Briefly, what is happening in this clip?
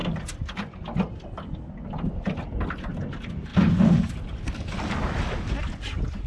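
Wind buffeting the microphone over open water, with scattered small clicks and knocks as a nylon cast net is gathered and swung for a throw from a flat-bottomed boat.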